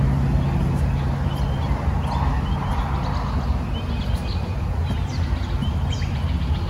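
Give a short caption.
Outdoor background.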